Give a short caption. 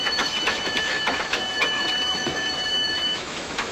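A ship's alarm sounding a steady shrill tone in two long spells.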